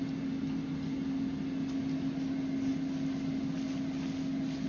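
A steady, even machine hum, like a household appliance or fan running, with a few faint light clicks.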